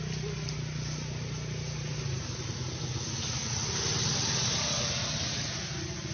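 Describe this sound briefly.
A vehicle engine running close by, a steady low drone.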